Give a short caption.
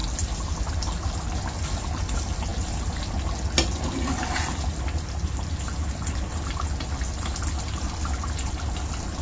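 Pork for dinuguan simmering in liquid in a nonstick wok, bubbling steadily, with a spatula stirring and knocking against the pan a few times.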